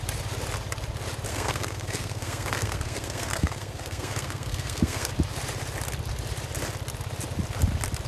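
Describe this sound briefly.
Wind rumbling on the microphone in open farmland.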